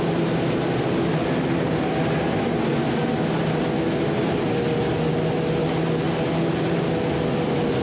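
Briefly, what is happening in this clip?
Claas Jaguar self-propelled forage harvester running under load while chopping corn silage: a steady, loud machine drone over a dense rushing noise of crop being chopped and blown.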